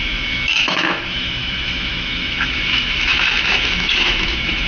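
A knife working through the rib section of a tilapia held in a cloth: two sharp clicks about a second in, then softer scratchy scraping a few seconds later as blade, bones and cloth rub together.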